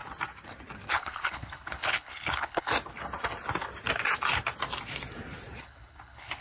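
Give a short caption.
Sheets of design paper being handled and torn by hand: irregular crisp rustles and tearing sounds.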